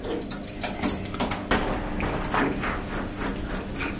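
Scattered light metallic clicks and taps as drill bits and lathe tooling are handled during a drill change.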